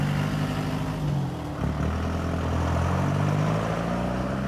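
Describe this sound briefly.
4BT Cummins four-cylinder turbo diesel in a Jeep Wrangler pulling away and accelerating.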